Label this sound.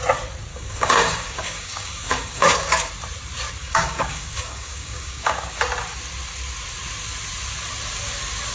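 frying food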